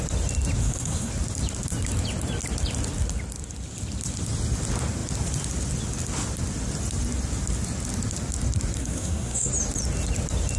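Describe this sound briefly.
Bonfire of wooden planks burning.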